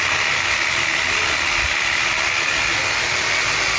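Handheld power saw cutting into a tree trunk, a steady high-pitched buzzing cut.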